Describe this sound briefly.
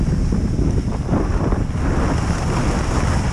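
Wind buffeting the microphone of a camera carried downhill on skis.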